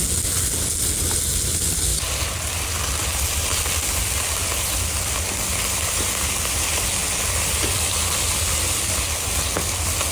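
Chicken thighs sizzling steadily on a Nomad charcoal grill's grate, with one light click near the end.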